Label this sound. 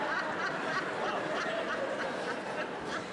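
crowd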